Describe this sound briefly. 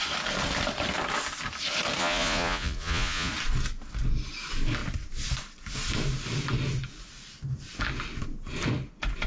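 Paper pages of a LEGO instruction booklet rustling and crinkling as they are handled and turned, with many quick clicks. Low thumps come and go.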